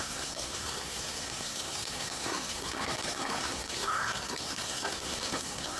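Duck meat sizzling as it grills, with a steady hiss and scattered small crackles and pops.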